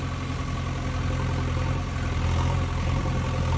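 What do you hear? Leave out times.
An engine idling steadily.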